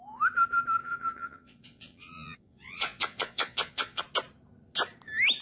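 Indian ringneck parrot whistling: a whistle that rises and then holds with a fast warble, then a rapid run of about ten sharp clicks or chirps, and a short rising whistle near the end.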